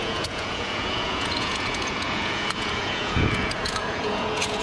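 Metal zipline hardware (carabiners and trolley gear) clinking now and then against a steady rushing noise, with a low thump about three seconds in and a thin steady hum setting in near the end.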